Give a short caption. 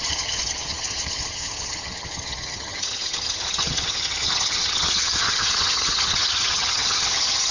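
A piece of meat sizzling in a small pan over a wood fire, with fine crackling throughout.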